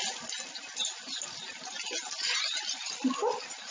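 Urad dal vadas deep-frying in hot oil in a kadhai, a steady sizzle with fine crackling, after being turned with one side already fried.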